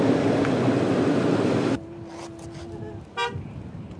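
Close road traffic noise from vehicles queued on the road, a dense steady rumble, cutting off abruptly about halfway to a much quieter background. A steady tone then holds for about a second, and a short horn toot sounds near the end.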